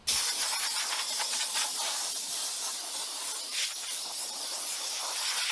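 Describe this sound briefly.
Compressed air blasting from a hand-held air gun on a hose, aimed at a steel wheel rim.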